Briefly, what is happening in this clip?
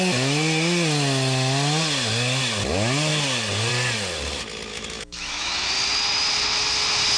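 Woodworking power tools in a run of edited clips.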